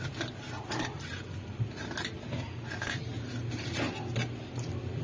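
A steel knife scrapes and clicks against a wooden chopping block as a snakehead fish fillet is cut away from its skin. The strokes are short and irregular, with a sharper knock on the block near the end.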